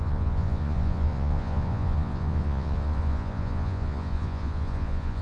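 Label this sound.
creek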